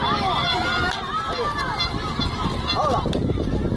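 High children's voices calling and chattering over one another, with two sharp knocks, one about a second in and one a little after three seconds.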